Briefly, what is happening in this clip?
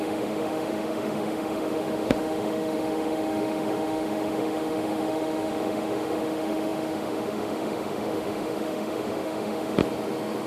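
A steady machine hum with several low tones, broken by about five sharp clicks.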